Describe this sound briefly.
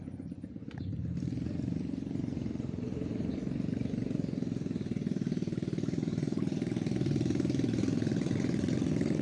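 Engine of a passing motor vehicle.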